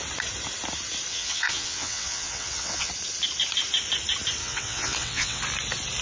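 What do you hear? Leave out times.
Forest snails grilling in their shells on a hot rock over embers, giving faint crackling and a few sharp pops.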